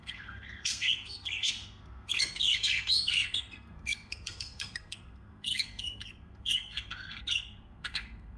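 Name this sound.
budgie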